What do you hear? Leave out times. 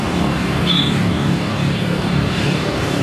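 Airbus A320's twin CFM56 turbofan engines heard from below: a distant low rumble that grows steadily louder as the jet approaches.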